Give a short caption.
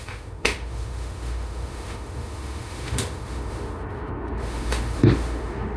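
Diagonal side cutters snipping electrical wire: several sharp, separate snips.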